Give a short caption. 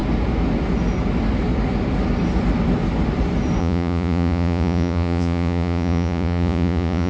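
Steady low rumble and hiss from a cruise ship's engines and propellers working as it manoeuvres alongside a quay, even throughout with no distinct events.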